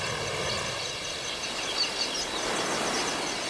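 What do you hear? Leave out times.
Huge flock of red-billed queleas: a dense mass of chirping over the rush of many wings.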